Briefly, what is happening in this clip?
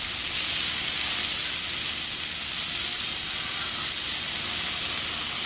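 Steak sizzling steadily on a flat-top griddle, a continuous high frying hiss as the crust builds over low heat.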